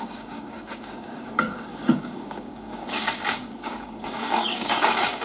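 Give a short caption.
A couple of short knocks.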